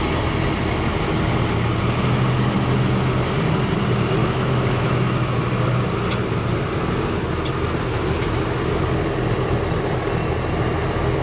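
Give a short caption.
Diesel farm tractor engines running steadily.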